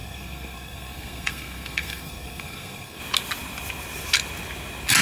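Scattered sharp plastic clicks and taps as the cars of a Plarail 500 series Shinkansen toy train are handled, with a louder double clack near the end.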